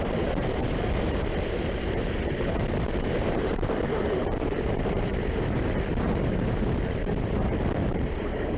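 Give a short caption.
A fire hose flowing a wide fog pattern onto a burning rail tank car: the water spray and the fire together make one steady, very loud rushing noise that overloads the microphone.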